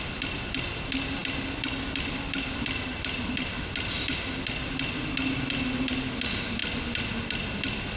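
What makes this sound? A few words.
ticking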